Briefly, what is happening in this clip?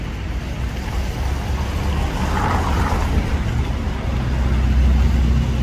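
City buses and cars passing on a street.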